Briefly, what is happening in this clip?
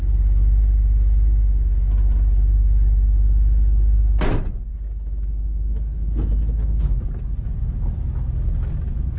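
1972 Chevrolet C20 pickup's engine running at idle shortly after a cold start, heard from inside the cab.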